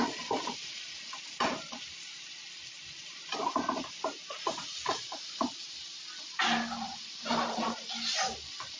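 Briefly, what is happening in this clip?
Pork hocks sautéing in a metal wok with a steady sizzle, while metal tongs turn the pieces with frequent irregular clicks, knocks and scrapes against the wok.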